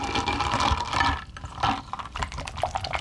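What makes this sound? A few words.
whisk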